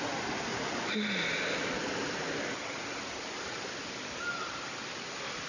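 Small creek cascade rushing steadily over rocks, with a brief voice about half a second in.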